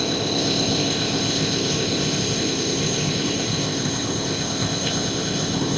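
Propane-oxygen lampworking torch burning with a steady, even hiss while a glass disc is heated in its flame.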